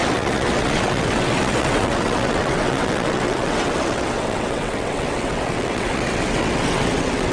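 Steady rush of ocean surf, with wind.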